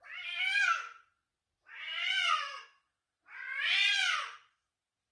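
Domestic cat meowing four times: long, drawn-out meows, each rising and then falling in pitch, with short pauses between them.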